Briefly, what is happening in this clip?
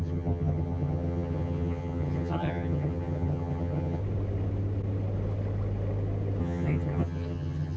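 Hot tub's pump motor running with a steady low hum under the churning of the jets.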